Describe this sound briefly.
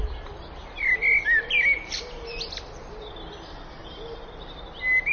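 Eurasian blackbird singing.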